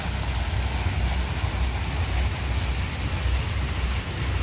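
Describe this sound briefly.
Steady outdoor ambient noise with a heavy, uneven low rumble, typical of open-air street ambience picked up by a handheld camera.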